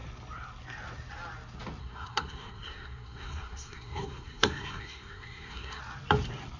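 Wooden spatula stirring diced pork lung and heart in a granite-coated frying pan, with faint scraping and rustling of the pieces. Three sharp knocks of the spatula against the pan come roughly two seconds apart.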